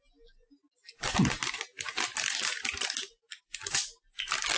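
Plastic snack packaging crinkling as it is picked up and handled, in about four rustling bursts.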